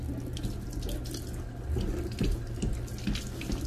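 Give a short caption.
Salon shampoo-sink spray head running, its water spattering over a beard and splashing into the basin as hair dye is rinsed out. There is a steady rush of water throughout.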